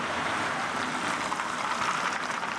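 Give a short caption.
Vintage tram running along city streets: a steady rumble of motor and wheels on the rails.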